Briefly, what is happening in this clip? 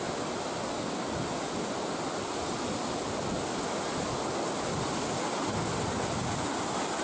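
Steady rushing of Shirahige Falls, many streams of water pouring down a rock face into the river below.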